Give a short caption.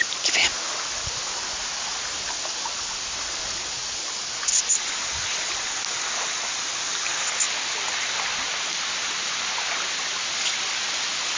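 Steady outdoor background hiss with a handful of short, sharp clicks and snaps scattered through it.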